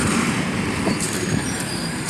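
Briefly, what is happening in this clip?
Street traffic.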